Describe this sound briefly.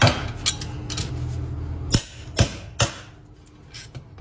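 Sharp taps and clicks of farrier's tools against a shod horse hoof on a metal hoof stand, about nine in all.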